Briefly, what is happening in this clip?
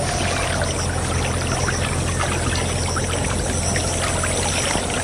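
Shallow canal water flowing and trickling steadily.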